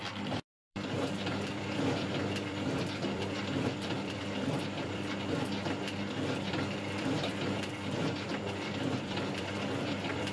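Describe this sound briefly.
Small bench metal shaper running: a steady motor hum under a continuous mechanical clatter from its ram and drive.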